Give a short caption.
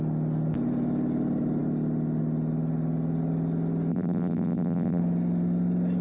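6.5-litre turbo-diesel V8 pulling through the gears, heard from inside the cab.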